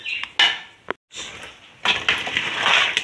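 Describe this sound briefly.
A spoon scraping and clattering against a metal pot as fried banana chips are stirred and tossed through thick jaggery syrup, in irregular bursts with short pauses; this is the stage where the chips are coated in the syrup.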